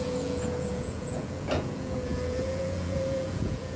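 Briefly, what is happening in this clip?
Komatsu PC210 excavator's six-cylinder diesel engine running steadily while digging, with a steady whine over the engine note. Three short knocks come through as the bucket works the rock and soil of the pit floor.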